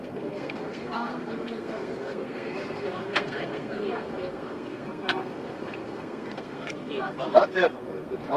Neum, Bosnia and Herzegovina - Checkpoint
September 1996, Bosnia.
In a bus. A customs officer made a control on passports and he's giving back every document to each person.